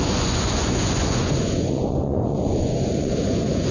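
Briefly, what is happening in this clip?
Sea water rushing and splashing close to a surfing action camera's microphone, with wind on the microphone, as a surfer paddles and rides a breaking wave.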